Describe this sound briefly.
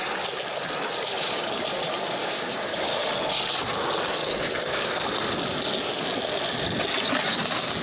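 Skateboard wheels rolling over concrete, a steady rough rumble that slowly grows louder.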